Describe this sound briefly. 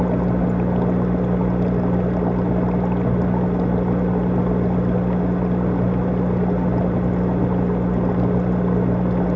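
Aquarium pump humming steadily, with a constant low drone and a haze of moving water over it.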